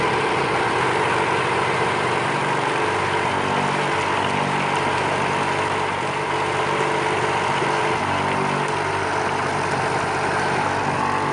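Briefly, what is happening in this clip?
Electric vibrating motor on a homemade compost sifter running steadily, shaking the wire-mesh screen in its wooden frame with a constant hum.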